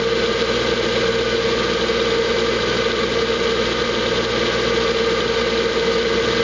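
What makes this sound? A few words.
metal lathe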